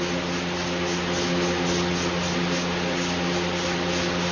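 Electric fan running with a steady hum, over the soft rhythmic swish of a paintbrush stroked back and forth across a painted wooden drawer, about three or four strokes a second.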